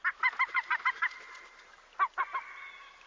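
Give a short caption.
A group of wild waterbirds calling.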